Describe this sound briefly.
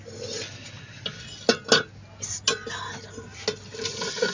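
A knife scrapes and taps chopped tomato, onion and green garlic off a plate into a hot metal pot for a tadka, a string of sharp metal clinks on the plate and pot rim, with the vegetables sizzling as they hit the hot oil.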